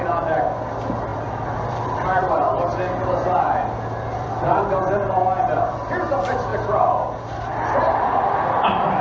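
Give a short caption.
A man's voice singing lines of operatic dialogue, the words unclear.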